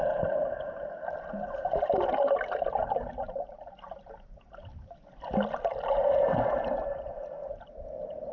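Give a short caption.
Muffled sloshing and gurgling of water heard through an action camera's waterproof housing held underwater, swelling and fading in irregular surges.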